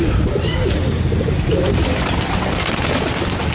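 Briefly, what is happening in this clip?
Domestic pigeons cooing in a loft, repeated low calls.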